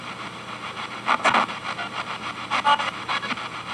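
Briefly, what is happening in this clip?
P-SB7 spirit box sweeping FM stations, played through a small Esteban G-10 guitar amp.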